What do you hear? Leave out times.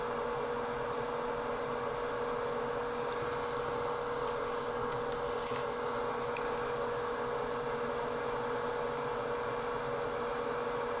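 Steady hum of a small bench fan or motor with a constant tone in it, unchanging throughout.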